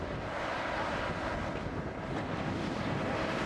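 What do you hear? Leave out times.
Engine and hydraulics of a Madill 2250 tracked logging machine running steadily as it works, with a steady whine over a rough rumble.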